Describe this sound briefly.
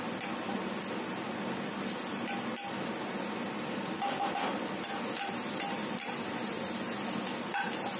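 Cumin seeds sizzling in a little hot oil in a kadai, while a metal spatula stirs them, scraping and clicking against the pan in a few short spells.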